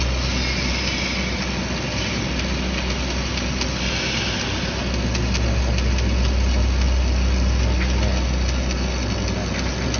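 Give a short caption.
Stick (shielded metal arc) welding on steel: the electrode's arc crackling and hissing steadily as it burns along a corner joint, over a steady low machine hum.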